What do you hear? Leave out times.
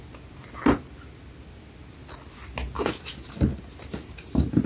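Pokémon trading cards handled by hand: a stack flipped through and single cards laid down on a playmat, giving faint, scattered taps and card-on-card rustles.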